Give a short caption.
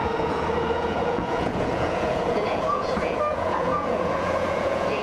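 Running sound heard inside an E233-series electric train's motor car: the steady rumble of the wheels on the rails under the whine of the traction motors. The whine climbs slowly in pitch as the train gathers speed.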